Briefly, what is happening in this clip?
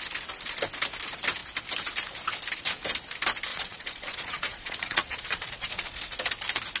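Hailstorm: hailstones pelting down on the ground and nearby surfaces, a loud, dense, unbroken clatter of small hits.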